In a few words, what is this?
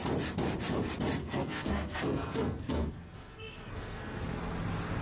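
sandpaper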